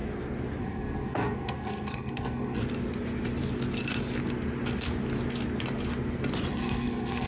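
A sharp knock about a second in, then light clicks and scrapes from a silicone spatula starting to stir chocolate-coated cookie pieces and almonds in a glass bowl, over a steady low hum.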